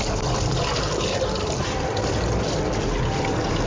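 Tap water running steadily into a sink, splashing over raw chicken being rinsed by hand under the stream.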